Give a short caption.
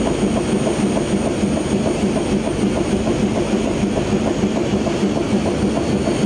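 Adult pants (pull-up diaper) production machine running at speed: a steady, dense mechanical clatter with a fast, even rhythm, with faint steady high whines above it.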